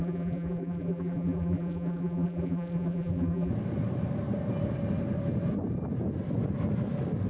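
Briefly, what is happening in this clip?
Freight train of tank wagons rolling past, a steady rumble of wheels on the rails.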